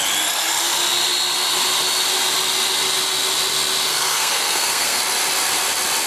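Hitachi C7BA 185 mm circular saw running with no load: the motor starts suddenly, its whine rises briefly as the blade spins up and then holds steady, and it is switched off right at the end, the pitch starting to fall as it winds down.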